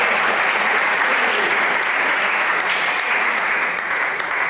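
A small crowd of spectators applauding after a point in a table tennis match, steady and then fading out near the end.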